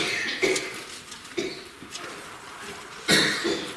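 A man coughing and clearing his throat several times, the strongest cough at the very start and another near the end.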